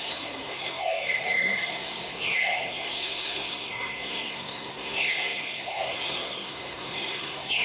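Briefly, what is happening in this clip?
Baby monkey crying over and over.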